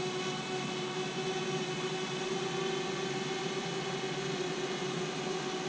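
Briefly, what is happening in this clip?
A DJI Spark quadcopter hovering and flying in follow mode.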